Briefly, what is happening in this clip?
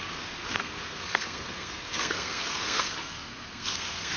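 Footsteps through ferns and undergrowth.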